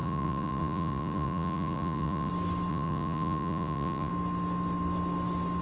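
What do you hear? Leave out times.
Gas brazing torch burning steadily with an even hiss while copper refrigerant lines on a replacement air-conditioner compressor are heated, over a constant machine hum with a thin high whine.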